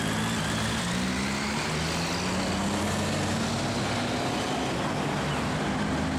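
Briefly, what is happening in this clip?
Busy road traffic passing close by: cars, vans and heavy trucks, with a steady rush of tyre and engine noise and engine notes that rise and fall as vehicles pull away and slow down.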